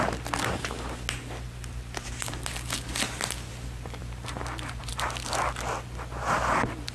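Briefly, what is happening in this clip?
Scattered clicks and rustles of a phone being handled and fixed in place, with adhesive tape being torn.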